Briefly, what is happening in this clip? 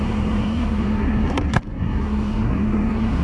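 ATV engine running steadily while under way.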